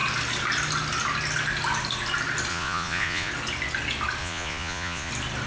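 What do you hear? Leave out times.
Sudsy water trickling, dripping and splashing in a Panasonic top-load washing machine, over a steady low hum.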